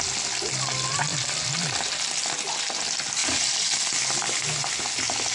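Pabda fish coated in salt and turmeric sizzling as they shallow-fry in oil in a pan, a steady hiss with small pops. About three seconds in, as the fish are moved in the pan, the sizzle grows louder.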